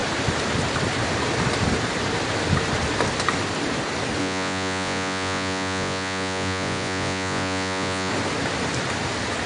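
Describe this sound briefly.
Heavy rain pouring steadily during a thunderstorm.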